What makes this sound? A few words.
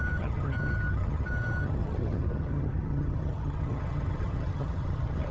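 backup alarm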